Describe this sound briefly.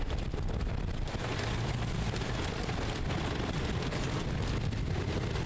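Wooden roller coaster train running fast along its track, a continuous loud rumble and clatter heard from a seat in the rear car, with heavy wind buffeting the microphone.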